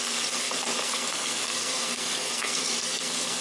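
Masala-coated chicken lollipops deep-frying in hot oil on a low flame: a steady sizzling hiss with scattered crackles and one sharper pop past halfway.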